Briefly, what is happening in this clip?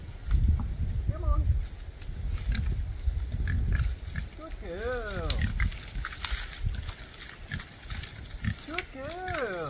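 Pigs foraging.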